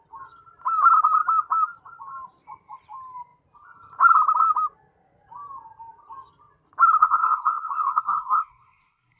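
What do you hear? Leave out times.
Zebra dove cooing.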